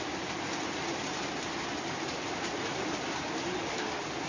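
Heavy rain falling steadily, a dense, even hiss with no breaks.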